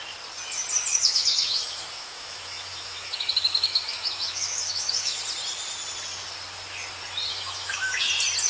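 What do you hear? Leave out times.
Several birds chirping and singing, with quick trills and short falling whistles, over a faint steady low hum.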